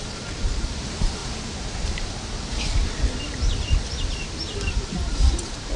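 Outdoor background with a few short, high bird chirps in the middle, over a low, uneven rumble and a faint hiss.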